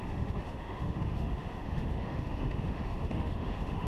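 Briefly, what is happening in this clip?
Wind buffeting the microphone of a chest-mounted GoPro Hero 3 while riding a bicycle along a paved road: a loud, gusty low rumble that rises and falls throughout, with a fainter steady hiss above it.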